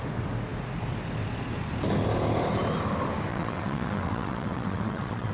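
Road traffic at a city intersection: a steady low rumble of cars, with a vehicle passing close about two seconds in. Its tyre and engine noise comes in suddenly, loud, then fades away.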